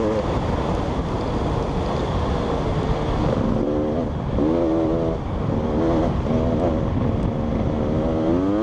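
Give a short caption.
Dirt bike engine revving up and down as the rider works the throttle and changes gear at speed on trail.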